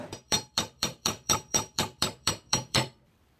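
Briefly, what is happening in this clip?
Metal parts of an Ingersoll Rand air impact wrench clinking and knocking on a wooden workbench as they are handled and fitted together, over a faint steady hum.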